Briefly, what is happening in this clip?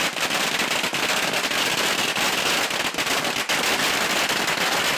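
A long string of Tết firecrackers going off in a dense, continuous rattle of rapid bangs, loud throughout, with two very brief lulls.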